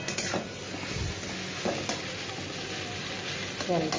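Food frying in a metal kadai (wok) with a steady sizzle, stirred with a spatula that scrapes and clicks against the pan a few times in the first half-second and twice about two seconds in.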